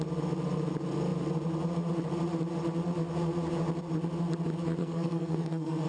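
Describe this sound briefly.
Blade 350 QX quadcopter's four brushless motors and propellers whirring steadily in flight, close up from its onboard camera.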